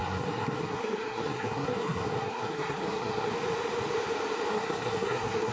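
060-EA electric locomotive hauling a passenger train, running with a steady electric hum over a rumble, its pitch holding level.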